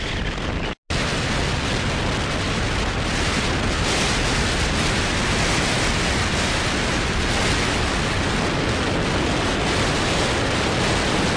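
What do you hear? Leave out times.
Strong wind buffeting the microphone, a steady roar of noise with heavy rumble, over choppy open water.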